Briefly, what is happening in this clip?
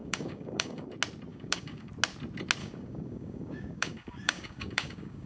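Hammer blows on steel chisels wedged behind the seized pulley of a 1969 Cadillac Eldorado air conditioning compressor.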